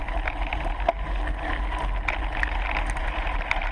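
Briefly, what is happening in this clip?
Wheels rolling over a gravel track with wind buffeting the microphone: a steady low rumble and rushing noise, with many small scattered clicks from the stones.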